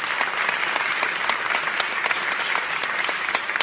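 Audience applauding loudly: many hands clapping in a dense, steady spread of claps.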